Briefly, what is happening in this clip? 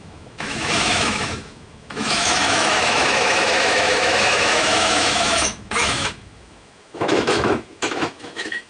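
Power drill running a hole saw into a lightweight fire-rated block: a short burst.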